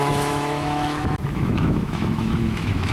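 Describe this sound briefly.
Rally cars taking a gravel corner one after another, four passes with abrupt changes between them.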